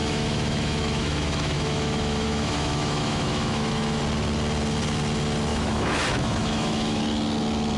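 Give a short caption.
Single-engine light aircraft's piston engine and propeller droning at a steady, even pitch in cruise, heard from inside the cabin.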